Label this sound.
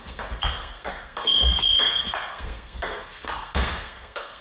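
table tennis ball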